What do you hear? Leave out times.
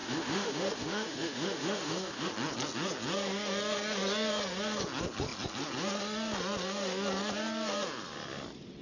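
Small petrol engine of lawn equipment running, its pitch rising and falling with the throttle.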